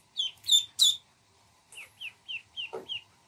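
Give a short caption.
Ducklings peeping.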